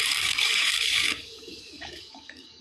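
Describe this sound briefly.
Stick (shielded metal arc) welding arc burning on steel: a steady, crackling hiss.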